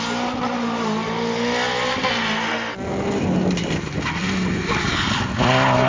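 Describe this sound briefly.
Two small front-wheel-drive rally cars revving hard one after the other on a gravel stage, engine pitch rising and falling as each slides through a bend on loose gravel. A Renault Clio comes first.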